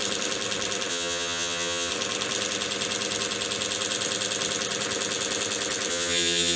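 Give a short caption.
A steady mechanical hum made of several even tones with a fast fine flutter.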